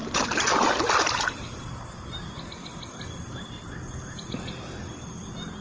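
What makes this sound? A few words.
water splash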